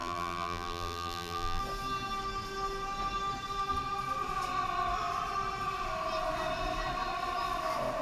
Istanbul, Eyüp - Eyüp Sultan Camii - Believers entering Eyüp Sultan Camii
Shoes in plactic bags are placed in shelves while rustling.
Istanbul/Istanbul Province, Turkey, 17 August 2009